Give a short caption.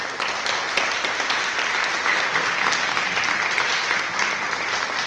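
Audience applauding.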